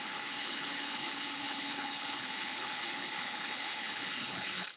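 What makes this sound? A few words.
cordless drill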